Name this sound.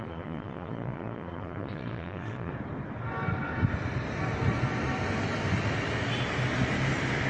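ambient noise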